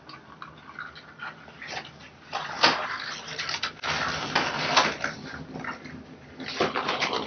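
Handling noise: a rubber drysuit wrist seal and the sleeve around it rubbing and scraping against plastic rings as the seal is worked into place, in short irregular scrapes from about two seconds in.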